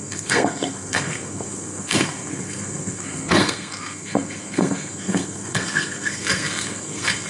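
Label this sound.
plate handling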